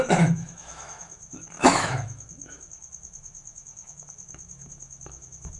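A person coughing twice, a double cough at the start and a single one about one and a half seconds in, over a steady, fast, high chirping of crickets.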